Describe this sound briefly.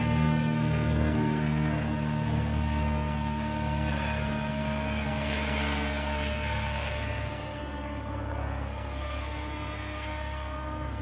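Radio-controlled 500-size scale MBB Bo 105 helicopter with a four-blade main rotor in flight: a steady whine from the rotor and drive with a noisy rushing underneath, growing louder and fainter several times as it flies nearer and farther.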